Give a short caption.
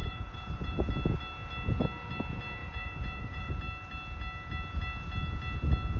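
Wind buffeting the microphone in heavy, uneven gusts, over the steady ringing of railroad crossing warning bells as a train approaches.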